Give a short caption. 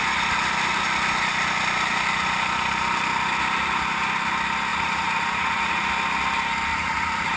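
Go-kart engine running steadily under throttle, heard from on board the kart, its pitch dipping and rising slightly through the corners.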